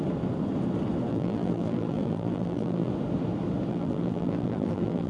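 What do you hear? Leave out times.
Airbus A330-300 cabin noise during the climb after takeoff: a steady, deep rush of engine and airflow noise heard inside the cabin, with no distinct events.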